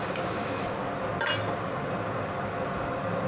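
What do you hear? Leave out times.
Kitchenware being handled.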